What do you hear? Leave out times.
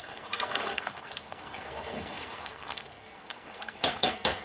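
A steel spoon stirring thick chicken curry in an aluminium pot.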